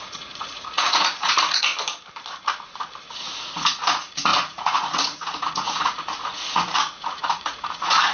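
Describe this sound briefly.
A dog working a Nina Ottosson plastic treat puzzle: hard plastic lids and the plastic board knocking and clattering in quick, irregular clicks as it noses and paws at the pieces to get at the treats.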